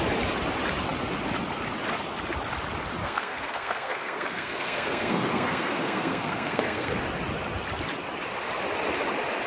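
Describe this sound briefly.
Small waves washing up and running back over a sandy shore.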